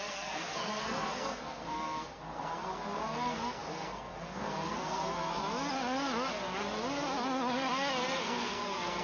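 Engines of several large-scale RC off-road buggies racing together, their overlapping pitches constantly rising and falling as they rev up and back off.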